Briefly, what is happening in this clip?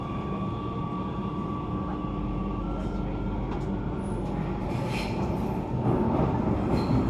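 Alstom Metropolis C830C metro train running, heard from inside the car.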